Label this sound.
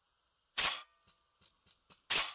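airsoft gun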